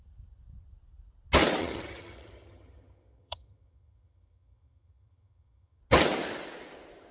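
FN SCAR 17S semi-automatic battle rifle in 7.62×51 firing two single shots about four and a half seconds apart, each with a long echoing tail. There is a light click between the shots.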